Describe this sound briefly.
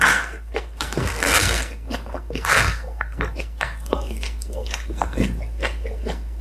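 Close-miked chewing of a mouthful of shawarma platter food.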